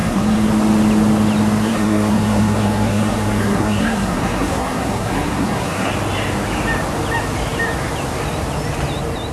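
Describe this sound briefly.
Room ambience: a steady low hum under a faint hiss.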